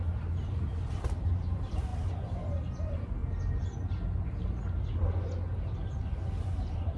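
Outdoor ambience: several short, low, curving bird calls over a steady low rumble.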